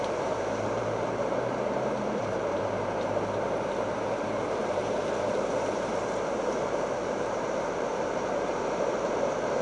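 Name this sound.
noise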